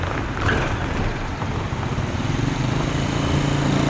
Cl., Bogotá, Colombia - Semi Crowded Atmosphere - Bogota Street
You will hear: various types of vehicles, large and small, car, trucks, bicycles, motorcycles, all of these at different speeds, horn, people walking.